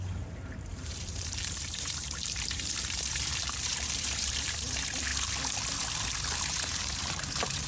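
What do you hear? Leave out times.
Knife scraping the scales off a grass carp in many short strokes.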